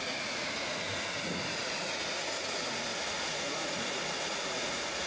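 Steam hissing steadily from a standing steam locomotive, the Horwich-built 1896 0-6-0 No. 52322, in an even, unbroken rush.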